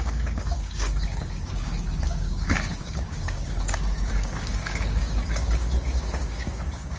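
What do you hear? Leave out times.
Footsteps, walking poles and a two-wheeled pull trolley going down a dirt forest path: scattered scuffs and sharp clicks.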